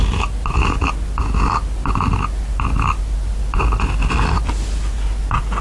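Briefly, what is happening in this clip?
Wooden money box handled close to the microphone: a small wooden piece tapping, clicking and scraping against the box's wood, with many light taps and a few short scratchy spells.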